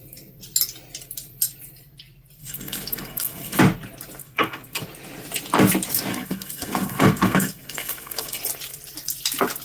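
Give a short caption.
Thick wet slime being worked with a metal spoon and by hand, pulled and kneaded: scattered sticky clicks, pops and squelches.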